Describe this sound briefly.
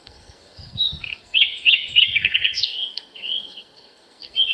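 A songbird singing.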